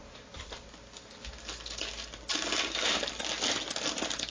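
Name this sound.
card pack wrapper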